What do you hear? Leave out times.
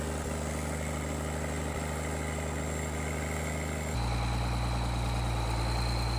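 Case four-wheel-drive tractor's diesel engine running steadily at idle.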